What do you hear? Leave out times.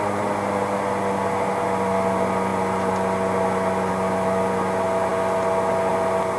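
Steady drone of twin piston aircraft engines in a Piper Chieftain flight simulator.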